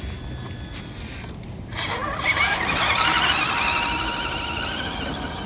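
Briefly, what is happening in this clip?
Axial SCX10 RC crawler's electric motor and gears whining, wavering in pitch, as it drives through snow pushing its plow.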